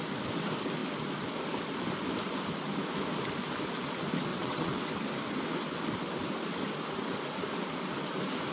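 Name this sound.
creek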